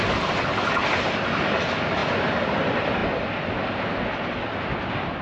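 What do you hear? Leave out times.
Coaches of a diesel-hauled express passenger train rushing past at speed, a loud rumble of wheels on the rails with a few sharp clacks.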